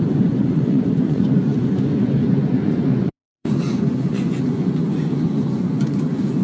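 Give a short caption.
Steady, dull cabin noise of a jet airliner in flight, the engines and the airflow heard from a window seat.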